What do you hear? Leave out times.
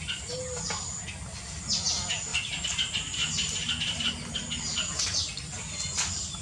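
Small birds chirping: many quick, high, falling chirps, scattered throughout, over a steady low hum.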